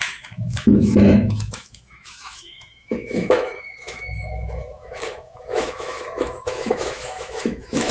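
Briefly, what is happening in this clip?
Dry corn husk strips and a paper cone rustling and crackling as they are handled and pressed together.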